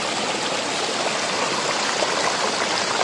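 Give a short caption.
Steady background hiss with no distinct sounds in it.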